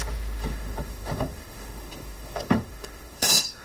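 Steel spanner knocking and clinking against the car's steering joints: a few light knocks, then one louder, ringing metallic clink about three and a half seconds in.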